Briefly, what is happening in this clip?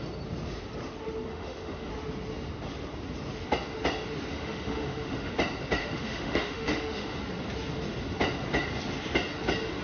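Keikyu New 1000-series electric train running steadily.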